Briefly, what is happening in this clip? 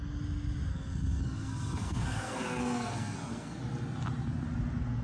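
Engine of a Seagull Sport Cruiser RC model airplane passing in a flyby.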